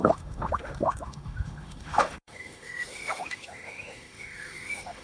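A dog lapping water with its tongue in a run of short wet laps. The sound drops out briefly just under halfway, then a few more laps follow.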